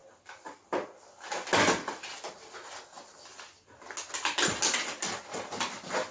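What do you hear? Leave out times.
Cardboard box being opened by hand.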